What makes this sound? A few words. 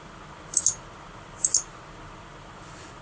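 computer mouse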